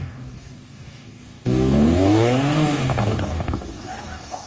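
BMW 335i's turbocharged straight-six revving hard under a drift. It comes in suddenly about one and a half seconds in, its pitch climbing for about a second and then falling back.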